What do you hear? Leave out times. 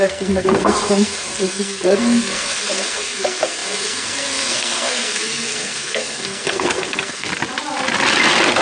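Onions, ginger and ground coriander frying in a steel pot: a steady sizzle, with a spoon stirring and scraping.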